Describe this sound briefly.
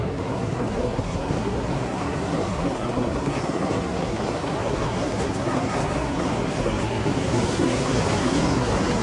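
Ocean surf breaking and washing up over a pebble beach, its hiss swelling as each wave comes in, with wind on the microphone.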